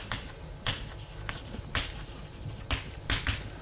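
Chalk tapping and clicking against a chalkboard while writing: a series of sharp, irregularly spaced taps.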